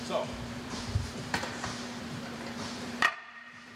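Iron weight plates knocking against each other and against the loading pin of a plate-loaded seated calf raise machine. There are a few separate metallic knocks, the sharpest about three seconds in, over a steady hum.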